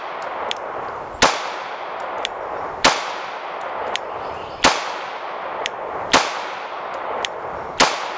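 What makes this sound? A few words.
pistol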